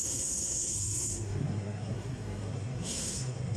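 Air hissing out of the electric scooter's pneumatic tyre valve as it is let down: a steady hiss that cuts off about a second in, then three short bursts. The tyre is being deflated because it is over-inflated, too hard.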